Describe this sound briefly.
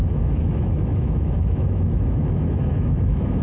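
Jet airliner cabin noise during takeoff: a steady loud low rumble of the engines at takeoff power, heard from a window seat over the wing as the plane rolls, lifts off and climbs.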